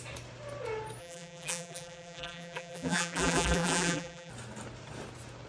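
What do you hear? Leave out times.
Steel transmission parts clinking and scraping as a pick works a snap ring out of a clutch drum.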